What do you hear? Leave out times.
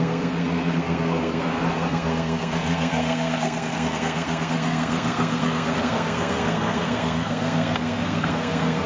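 DTM touring cars' 2.0-litre turbocharged four-cylinder engines. First a steady drone at one pitch as the cars run down the pit lane.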